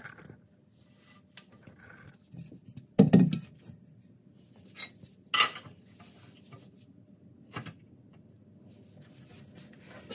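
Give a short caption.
Metal hand tools clinking and clattering as a socket wrench is handled and fitted onto a trailer's axle U-bolt nuts, with a few louder sharp metal clanks scattered through.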